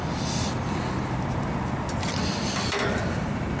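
Steady low background hum, with one short sharp click about three seconds in as a brass quarter-inch flare valve core depressor is unscrewed from a refrigerant gauge hose.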